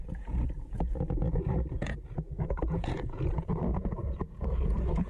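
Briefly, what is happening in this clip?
Muffled underwater water movement heard through a submerged camera: a low churning rumble of moving water with scattered knocks and clicks.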